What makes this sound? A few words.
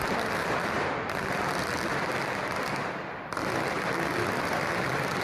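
firecracker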